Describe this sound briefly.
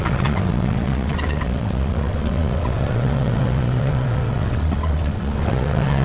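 Can-Am Maverick X3 UTV engine running while driving, its pitch rising and falling again and again as the throttle opens and closes, over a steady rumble from the dirt trail.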